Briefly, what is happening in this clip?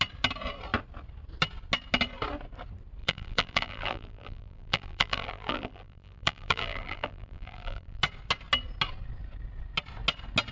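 Metal ladle stirring and scraping around a large cooking pot of chicken curry.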